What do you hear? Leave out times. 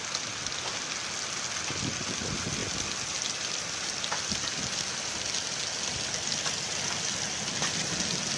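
Heavy rain mixed with hail pouring down: a dense, steady hiss of water striking surfaces, with scattered sharp ticks of hailstones hitting.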